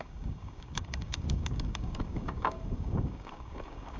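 Mountain bike rolling downhill over bumpy grass, heard from a helmet camera: a low rumble from the tyres and wind on the microphone that grows louder as it picks up speed, with a quick run of sharp rattles and clicks from the bike about half a second in.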